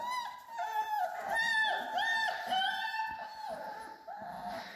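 Three-week-old Alaskan malamute puppies whining, several at once: a steady run of short, high, overlapping whines, about two a second.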